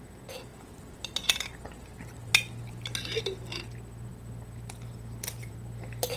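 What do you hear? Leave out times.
A spoon clinking and scraping in a glass jar of pasta sauce as someone eats from it.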